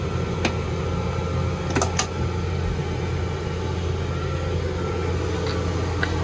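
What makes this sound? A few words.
air conditioner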